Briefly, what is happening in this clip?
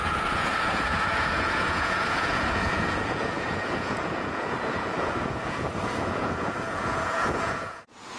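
TU10 narrow-gauge diesel locomotive pulling away, its running note rising steadily in pitch.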